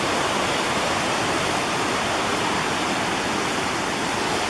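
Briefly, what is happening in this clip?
Creek whitewater cascading over small waterfalls, a steady rush of water.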